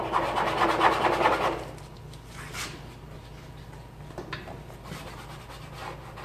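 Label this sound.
paintbrush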